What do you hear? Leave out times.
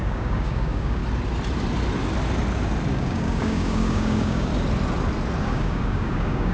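Street traffic: a steady low rumble of vehicle engines and road noise.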